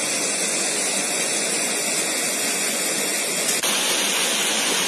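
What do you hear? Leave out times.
Steady rush of flowing river water, an even hiss with no other distinct sounds.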